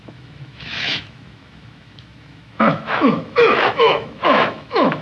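A short breathy hiss about half a second in. Then, from about two and a half seconds in, a rapid run of short vocal cries, each falling in pitch, about two a second, like gasping.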